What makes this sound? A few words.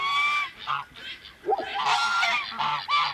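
goose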